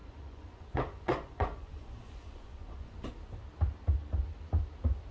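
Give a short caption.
Espresso tools being handled: sharp metal clinks, two quick sets of three.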